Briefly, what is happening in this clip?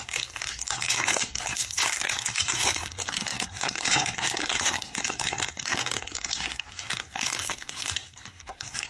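Metallised plastic inner pouch of a Pocky pack crinkling and being torn open by hand. Scattered crackles come first.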